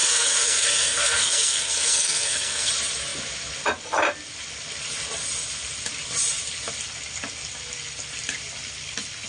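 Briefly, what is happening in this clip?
Pieces of marinated snakehead fish frying in hot oil and caramel in a pan.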